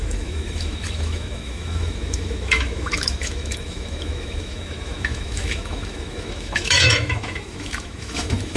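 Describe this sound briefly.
Chicken-and-onion empanada filling cooking in its broth in a pan: faint wet bubbling and dripping.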